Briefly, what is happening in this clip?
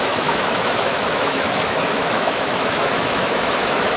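Small waterfall pouring between boulders into a pool, a steady rush of falling and splashing water.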